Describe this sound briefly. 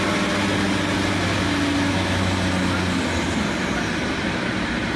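Woodworking machinery running steadily: a loud mechanical hum carrying several steady tones.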